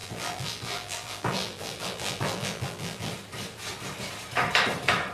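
Old worn-bristled paint brush sweeping ash inside a cast-iron stove's firebox, rapid scratchy strokes about four a second, with a few louder knocks about one and a half seconds in and near the end.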